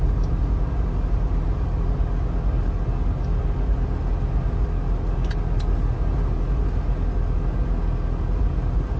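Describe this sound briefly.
Trabant 601's two-cylinder two-stroke engine running steadily at cruising speed, heard from inside the cabin over tyre noise on the wet road.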